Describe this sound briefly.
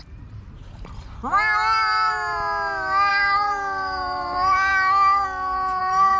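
Two black cats yowling at each other in a standoff, a loud verbal quarrel without fighting: long, drawn-out caterwauls whose pitch wavers up and down, in four long stretches broken by short pauses.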